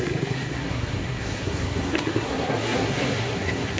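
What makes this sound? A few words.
engine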